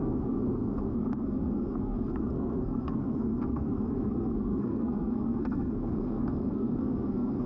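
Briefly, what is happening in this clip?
Steady rush of wind on the camera's microphone and tyre noise while cycling, with scattered small knocks from bumps in the path.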